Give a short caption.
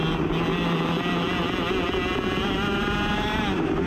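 Racing kart engine at full race pace.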